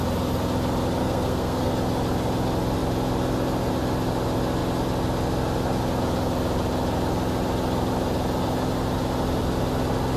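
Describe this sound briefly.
Steady drone of a moving bus's engine and road noise, heard from inside the cabin.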